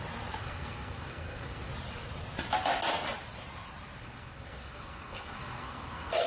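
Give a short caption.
Eggplant pieces sizzling in a hot kadhai of potato masala, with a metal slotted spoon clattering against the pan as they are stirred.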